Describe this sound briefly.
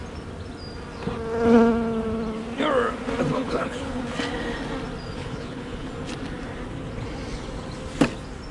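Honeybees buzzing around an open hive, with single bees flying close past the microphone several times, their hum swelling and fading and bending in pitch as they pass.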